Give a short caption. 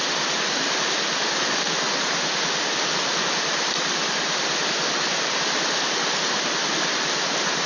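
River water rushing steadily in an even, continuous rush.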